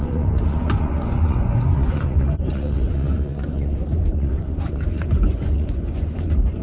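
Chewing and faint clicks of plastic forks in salad containers inside a parked car, over a low steady rumble from the car.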